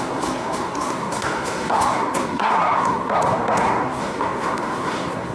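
A handful of light knocks and taps of kitchen utensils, some with a brief ring, the loudest nearly two and a half seconds in.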